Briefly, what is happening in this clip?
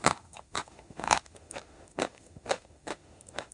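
A person biting and chewing pieces of white chalk.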